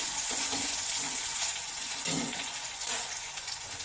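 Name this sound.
frying pan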